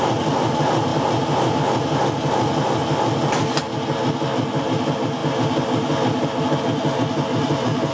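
Whizbang chicken plucker running empty: its chain-driven spinning plate of rubber plucker fingers whirs steadily at about 195 RPM, with water spraying into the tub. The plate is rubbing a little on the bottom plucker fingers. There is one brief tick about three and a half seconds in.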